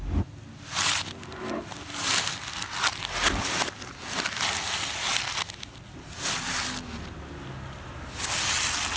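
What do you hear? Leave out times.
Gift-wrapping paper and bubble wrap rustling and tearing, in a series of short bursts as the package is handled.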